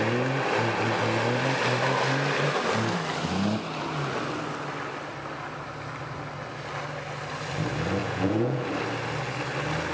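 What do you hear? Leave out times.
Off-road SUV engines revving and easing off in low gear as the vehicles drive through a muddy track, with the tyres churning through mud and water.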